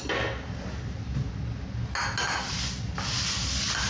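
Metal ladle scraping and stirring inside a stainless steel stockpot of broth: a few short scrapes, then a longer scrape near the end.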